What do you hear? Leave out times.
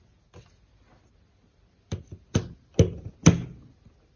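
Parts of a GVDA GD318 soldering station being handled and fitted together.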